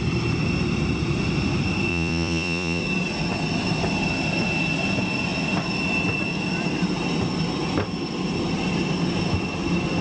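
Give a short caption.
Machine noise from a parked jet airliner and its ground equipment on the airport apron.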